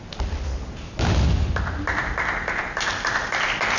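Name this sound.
applause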